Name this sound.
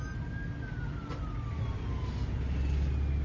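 vehicle engine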